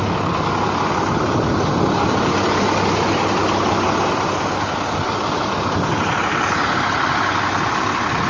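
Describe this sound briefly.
International 4300 service truck's diesel engine idling steadily.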